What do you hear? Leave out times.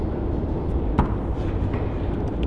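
Steady low room rumble with a few scattered short clicks from a computer mouse and keyboard.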